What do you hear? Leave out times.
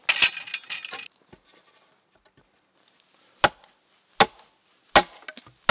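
A Silky folding pruning saw cutting through a branch section on a wooden chopping block.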